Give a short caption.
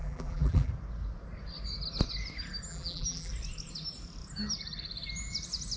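A songbird sings several quick, high, trilled phrases over a steady low rumble from the moving bicycle and the wind.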